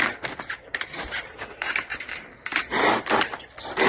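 Footsteps crunching in packed snow: a handful of uneven steps, each a short gritty crunch.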